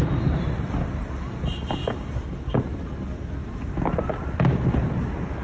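Aerial firework shells bursting overhead: several sharp bangs with a rumbling trail, at irregular intervals. The loudest come right at the start and again near the end.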